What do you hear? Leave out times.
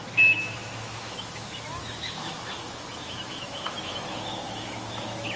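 Wild birds calling.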